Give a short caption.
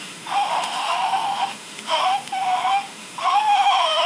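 Newborn baby crying.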